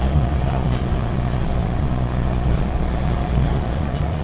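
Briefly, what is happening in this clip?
Scania Citywide LE city bus (CK250UB) with its five-cylinder diesel, heard on board while under way.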